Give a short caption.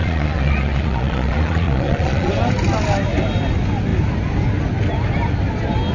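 Crowd chatter: many voices talking at once, none standing out, over a steady low rumble.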